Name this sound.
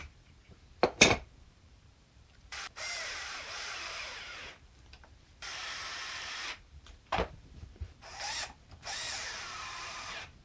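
cordless drill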